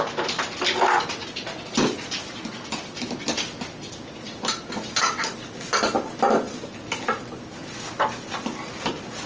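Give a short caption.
Scattered metallic clicks and clinks from a nut driver turning the green ground screw on a steel fixture mounting strap in a ceiling box.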